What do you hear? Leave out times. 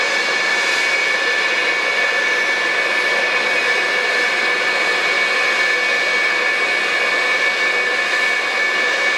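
McDonnell Douglas F-4EJ Phantom II's twin J79 turbojets idling while parked: a steady high whine over an even rush of jet noise.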